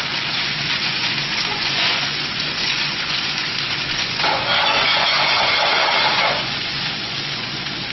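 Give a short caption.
Mushrooms and red onion sizzling as they sauté in a frying pan.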